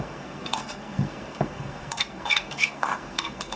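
A utensil clinking and tapping against a pan and plate as buttered boiled potatoes are served out: a run of short, irregular clinks.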